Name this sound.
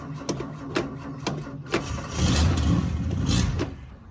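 gas pedal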